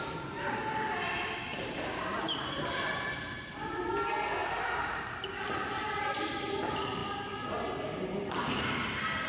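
Badminton rally in a large echoing hall: several sharp racket strikes on the shuttlecock, the loudest near the end, with a few short high squeaks from shoes on the court, over players' voices talking.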